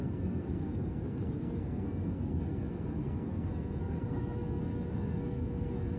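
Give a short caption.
Steady cabin roar of an Airbus A320-232 in flight, heard from a window seat over the wing: airflow and its IAE V2500 engines.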